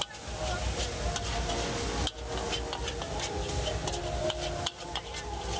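A metal spatula scraping and clanking repeatedly against a steel wok as noodles, bean sprouts and prawns are stir-fried, over a steady sizzle of frying.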